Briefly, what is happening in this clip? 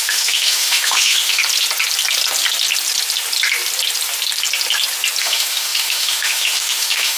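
Striped-peeled eggplant halves frying in hot oil in a pan: a steady sizzle thick with fine crackling pops.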